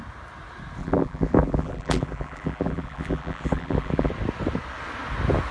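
Wind buffeting the phone's microphone in irregular low rumbling gusts, with one sharp knock about two seconds in.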